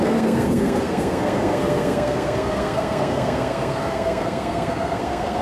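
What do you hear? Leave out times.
SMRT C151 metro train pulling out of the station.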